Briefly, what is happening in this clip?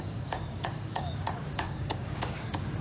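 Cleaver chopping roast pork.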